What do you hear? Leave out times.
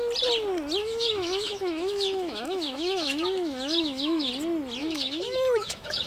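Small birds chirping throughout.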